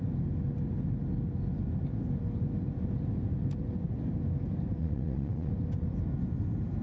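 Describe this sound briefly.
Steady cabin noise inside an Airbus A319-114 descending on approach: the deep, even rush of airflow and the CFM56 engines.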